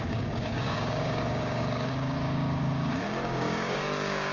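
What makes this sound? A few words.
car engine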